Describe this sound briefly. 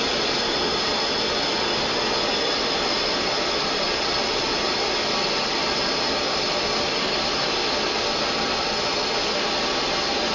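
Hand-held gas torch burning with a steady, even hiss, its flame heating steel bushings for silver soldering while the solder has not yet melted.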